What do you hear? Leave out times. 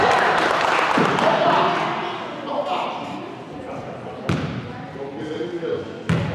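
A basketball bouncing a few separate times on a hardwood gym floor as a free-throw shooter dribbles, echoing in the large hall.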